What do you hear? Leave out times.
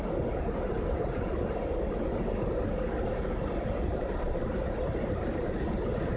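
Steady low rumble of a flash flood's muddy debris flow, water and rocks rushing across the road past the vehicle, heard from inside the cab.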